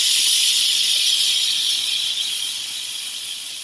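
Steam hissing out of an Instant Pot's release valve as its pressure is let out, a steady hiss that fades over the last couple of seconds.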